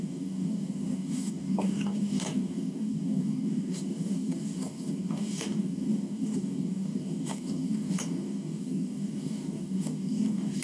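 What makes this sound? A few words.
flashcards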